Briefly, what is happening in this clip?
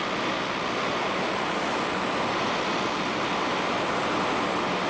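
Cabin noise of a Cessna 152 in flight: its four-cylinder Lycoming O-235 engine and propeller running steadily with rushing airflow, heard inside the cockpit.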